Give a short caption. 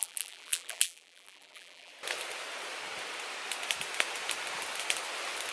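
Small twig fire crackling.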